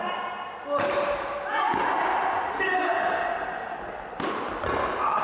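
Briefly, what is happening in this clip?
Badminton doubles rally on a wooden sports-hall floor: sharp racket hits on the shuttlecock and thuds of footsteps, scattered irregularly, over continuous chatter of voices in the hall.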